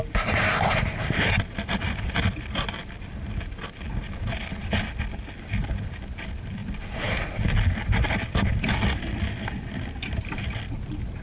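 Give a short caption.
Small fishing skiff on a river: a steady low rumble of wind and water on the boat-mounted microphone.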